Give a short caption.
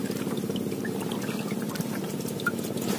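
Small boat engine running steadily at low speed, a low even hum, with water trickling and lapping around the hull and a few light knocks.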